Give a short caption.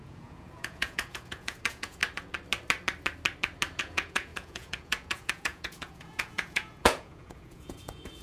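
Head-massage tapotement.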